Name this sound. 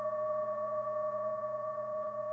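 bell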